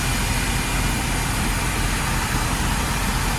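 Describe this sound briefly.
Power sunshade of a panoramic sunroof running slowly, an even motor hum inside an SUV cabin.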